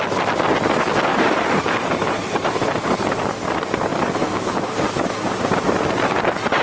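Wind buffeting the microphone aboard a motorboat under way, over a steady rush of water and engine noise.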